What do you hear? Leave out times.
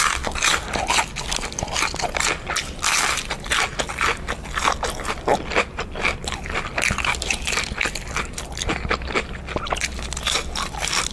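Close-miked eating of crispy spicy chicken McNuggets: crunchy bites into the fried coating and wet chewing sounds, coming in irregular clusters.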